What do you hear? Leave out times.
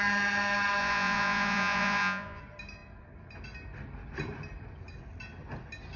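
Pacific Electric Blimp interurban car's horn: a blast that cuts off, a short toot.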